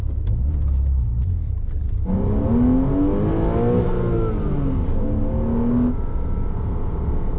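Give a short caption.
Porsche Cayman 987's 2.7-litre flat-six engine, heard from inside the cabin.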